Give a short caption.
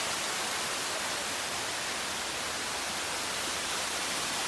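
Shallow water rushing over a stepped limestone waterfall cascade: a steady, even rush that is mostly high-pitched hiss.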